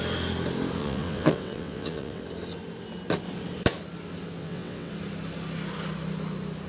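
Screwdriver clicking and knocking against the metal seat lock of a Suzuki Access 125 scooter, forcing the latch open by hand because its release cable is cut. There are a few sharp clicks, and the seat latch lets go partway through. A steady low hum runs underneath.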